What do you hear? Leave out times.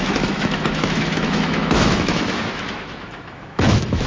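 Battle gunfire from several guns.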